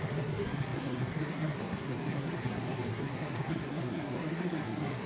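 Steady low rushing drone of an airliner cabin in flight: engine and airflow noise with no distinct tones.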